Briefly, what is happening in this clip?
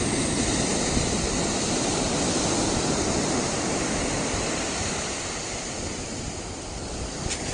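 Ocean surf washing onto a beach.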